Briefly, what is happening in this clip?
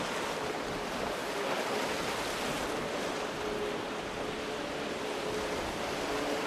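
Choppy water and a boat's wake rushing, with the steady hum of an outboard engine underneath. The hum comes first from a single Yamaha 175 hp outboard pushing a center-console boat through rough water.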